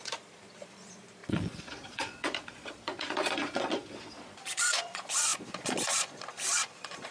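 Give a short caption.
Cordless drill driving screws into wood.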